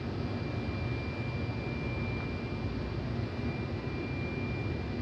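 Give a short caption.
A steady machine drone.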